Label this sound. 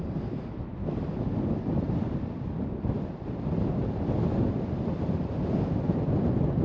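car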